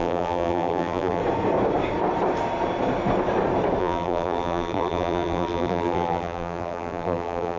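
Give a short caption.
Seibu 30000 series electric train heard from inside the passenger car.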